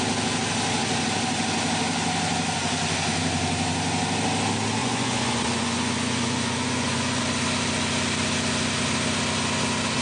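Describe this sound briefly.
1995 Camaro Z28's modified LT1 V8, with long-tube headers and a Borla 3-inch cat-back exhaust, running at low engine speed on the dyno.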